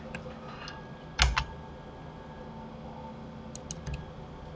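Clicks of a computer keyboard and mouse while working in 3D software: a quick double click, the loudest sound, just under one and a half seconds in, and three or four quick clicks around three and a half seconds in, over a faint steady hum.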